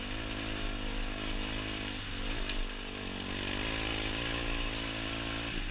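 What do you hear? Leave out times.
Yamaha YFZ450 quad's single-cylinder four-stroke engine under hard riding, revving up again and again with rising pitch and dropping back as it shifts or backs off the throttle.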